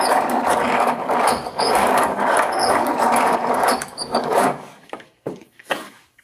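Wooden wheel and string-driven mechanism of a kinetic wave sculpture being turned by hand: a dense mechanical clatter with small high clicks through it, dying away about three and a half seconds in, followed by a few separate knocks.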